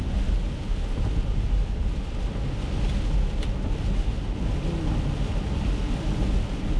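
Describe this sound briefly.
Steady road rumble and wet-tyre hiss inside an Acura MDX's cabin while it drives through heavy rain, with rain on the windscreen.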